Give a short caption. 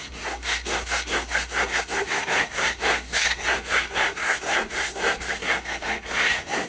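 Plastic squeegee scraping back and forth over a paper-backed vinyl decal sheet on a wooden table, pressing the lettering down so it sticks.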